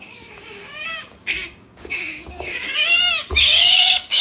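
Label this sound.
otter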